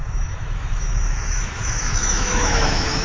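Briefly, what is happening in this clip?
90mm electric ducted fan of a 3D-printed RC sport jet whining in flight.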